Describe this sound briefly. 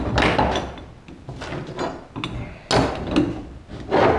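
Repeated, irregular metal knocks and clanks, some ringing briefly, as a mandrel is levered and worked out of a freshly bent aluminium tube on a rotary-draw mandrel bender.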